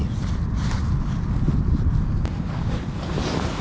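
Wind buffeting the microphone: a steady low rumble, with one faint click about halfway through.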